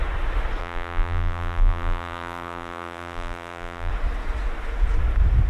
Viseu, fifth floor H013.30